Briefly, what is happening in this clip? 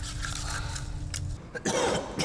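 A low steady hum.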